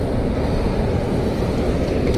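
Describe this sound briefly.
Steady low wind rumble across the microphone, unchanging throughout.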